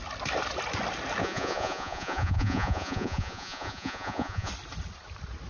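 Water splashing and sloshing, with scattered sharp knocks and a louder low thump about two and a half seconds in.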